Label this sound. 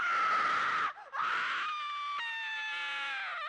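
scream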